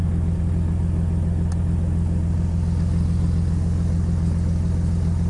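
Jeep Wrangler TJ engine idling steadily, with a loud exhaust and an even low hum.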